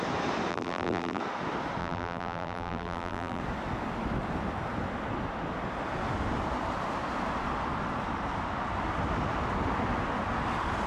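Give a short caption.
Jet airliner passing low overhead on final approach to land, its engines whining.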